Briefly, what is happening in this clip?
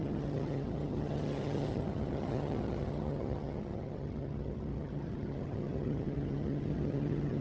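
Ocean surf breaking among rocks and washing up over a sandy beach: a continuous rush that swells and eases as each wave comes in.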